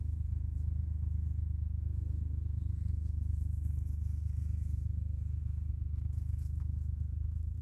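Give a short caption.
A steady low machine hum runs throughout.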